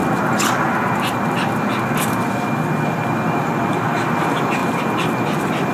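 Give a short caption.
Pug puppy moving about on a concrete floor: scattered light clicks.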